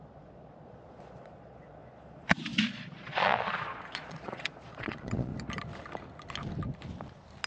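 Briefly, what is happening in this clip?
Footsteps and rustling through short field grass as the camera is carried, irregular and uneven.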